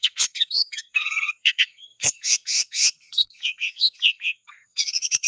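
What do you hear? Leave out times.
Long-tailed shrike singing: a rapid stream of high, chattering notes with a few short pauses.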